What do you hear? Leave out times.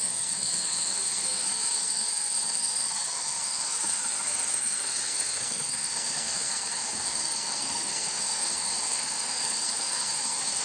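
Gauge 1 live-steam model of an LSWR Adams Radial tank locomotive running along the track: a steady hissing rush with the running noise of its wheels on the rails.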